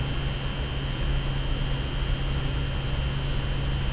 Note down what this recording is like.
The long and haunting sound of a boiler room. The heaters produce warmth for a major part the university, so in fact, more than an half of the city.